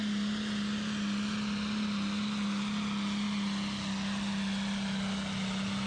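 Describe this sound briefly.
John Deere 4430 pulling tractor's diesel engine running flat out under load as it hauls the pulling sled.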